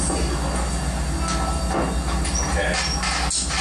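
Live stage noise between songs: a steady low electrical hum from the amplified rig, with scattered clicks and knocks from instruments being handled and a little talk in the room.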